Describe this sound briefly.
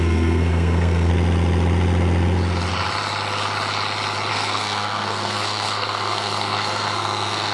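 John Deere 4755's six-cylinder turbo diesel running through an open straight-pipe exhaust, pulling a loaded tri-axle potato trailer.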